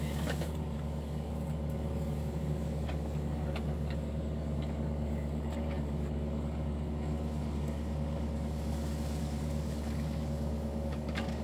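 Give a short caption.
Yanmar mini excavator's diesel engine running steadily. Scattered knocks and scrapes come from the bucket digging mud and vegetation out of a ditch.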